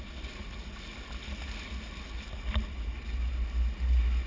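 Water rushing past the hulls of a Hobie 16 catamaran under sail, with wind rumbling on the microphone, swelling near the end. One sharp knock a little before three seconds in.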